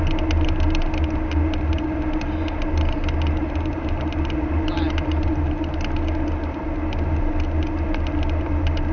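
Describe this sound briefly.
Car cabin noise while driving at highway speed: a steady low road and engine rumble with a constant hum.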